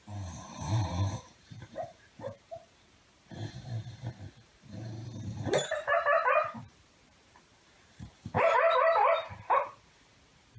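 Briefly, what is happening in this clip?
A Staffordshire bull terrier vocalising.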